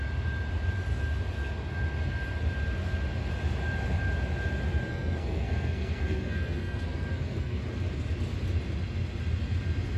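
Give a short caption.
Double-stack container freight cars rolling past on the rails: a steady low rumble of wheels and cars.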